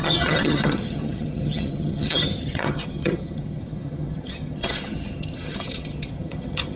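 A few sharp metallic clinks and knocks from hand tools and steel parts being handled at the mower deck during belt removal, a quick cluster near the start and the loudest, ringing clink about two seconds in.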